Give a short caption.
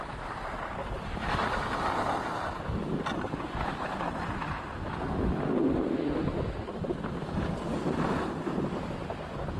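Skis sliding and scraping over groomed snow, the hiss swelling a few times as the edges bite in turns, with wind rumbling on the microphone.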